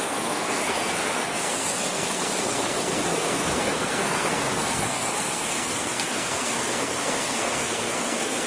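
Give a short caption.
Steady rush of a small waterfall: shallow water pouring over rock slabs and out of a concrete culvert.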